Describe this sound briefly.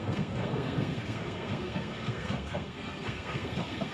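LHB passenger coaches of an express train rolling past: a steady, loud rumble of steel wheels on rail with rapid clickety-clack over the rail joints.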